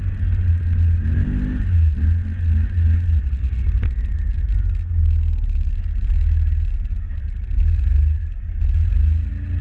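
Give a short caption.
Can-Am X mr 1000R ATV's V-twin engine running as the machine is ridden, with a deep steady rumble.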